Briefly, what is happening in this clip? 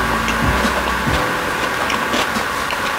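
Close-miked chewing.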